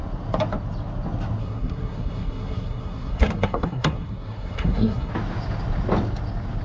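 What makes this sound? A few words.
impact wrench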